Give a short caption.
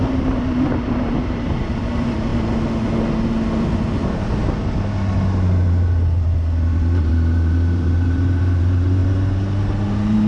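Motorcycle engine under way with wind rushing over the microphone.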